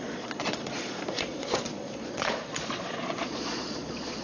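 Handling noise of a tablet being worked out of its case: scattered clicks and rubbing, with one sharper knock about two and a half seconds in.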